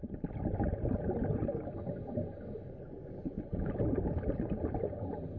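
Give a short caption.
Scuba regulator exhaust bubbles heard underwater.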